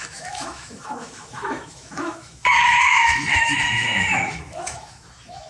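A rooster crows once, starting a little before halfway and lasting about two seconds before trailing off; it is the loudest sound. Underneath, a knife slices through raw beef with soft rasping.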